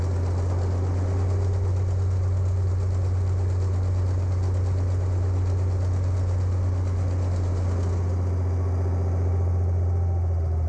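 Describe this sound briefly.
Tractor engine running steadily, driving a New Holland 853 round baler through the PTO with its apron chain turning.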